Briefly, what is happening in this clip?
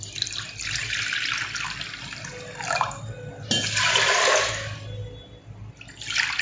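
Washed lentils and water poured from a glass bowl into a pressure cooker, splashing in about four separate pours.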